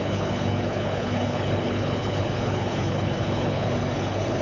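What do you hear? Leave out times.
Alstom Metropolis C751A metro train running, its IGBT-VVVF (Alstom ONIX) traction motors and inverter giving a steady hum of several held tones over a low rumble, with no rise or fall in pitch.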